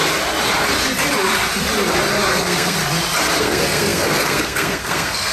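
Tamiya Mini 4WD cars running on a plastic multi-lane track: a steady whirring rattle from the small motors and rollers, with a few sharper clacks. Faint voices in the background.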